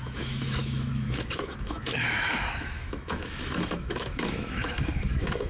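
Screwdriver working the bolts of a plastic fuse box cover: scraping and rasping, loudest about one and a half seconds in, then a run of small clicks and taps.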